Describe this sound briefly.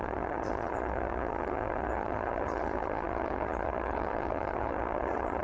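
Distant drone of a 2TE10MK twin-section freight diesel locomotive's Kolomna 5D49 V16 engines working under load as it approaches with its train, steady with a low rumble.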